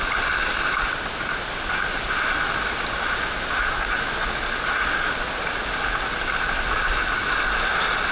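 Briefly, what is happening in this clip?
Skis sliding and scraping over firm, tracked snow in a continuous rough hiss that swells and eases with the turns.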